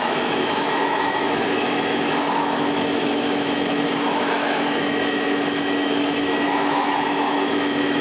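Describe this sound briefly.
Electric motor running steadily, a constant hum and whine with several held tones.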